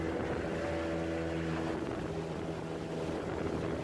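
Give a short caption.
Motorboat engine running steadily under way, with wind and water noise.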